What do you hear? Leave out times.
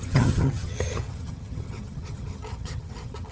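Pencil scratching on sketchpad paper in many short, light strokes, close to the microphone.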